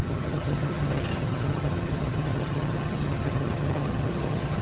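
A fan running with a steady low hum, and a short sharp click about a second in.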